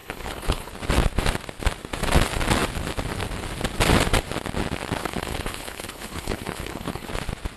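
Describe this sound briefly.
Loud, irregular crackling and rustling noise from the recording microphone, coming in surges of rapid clicks, with a man's speech buried beneath it.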